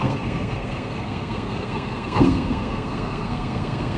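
ČME3 diesel shunting locomotive idling with a steady low hum while the turntable carries it round. Two short louder knocks stand out, about two seconds apart, the second near the end.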